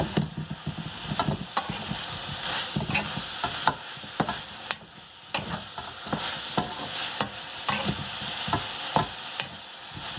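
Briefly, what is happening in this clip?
A wooden spatula scrapes and knocks irregularly against a steel wok as pork and vegetables are stir-fried, over a steady sizzle of frying.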